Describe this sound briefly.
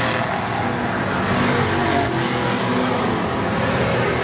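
A field of street stock race cars running at racing speed around an oval track, engines loud and continuous with many overlapping notes rising and falling as cars pass.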